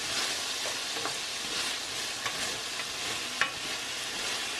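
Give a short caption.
Sugar snap peas and red bell pepper sizzling in hot oil in a stainless steel pan as they are stirred with a spatula, with a few light clicks of the spatula against the pan.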